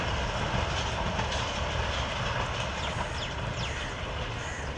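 Passenger train receding into the distance after passing at speed, its low rumble slowly fading away. A few faint high chirps sound over it.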